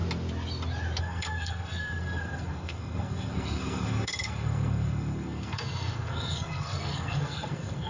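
Hand tools clicking and clinking against the metal of an opened-up engine's cylinder head as a wrench works the bolts: scattered sharp clicks, with one loud ringing metallic clink about halfway through.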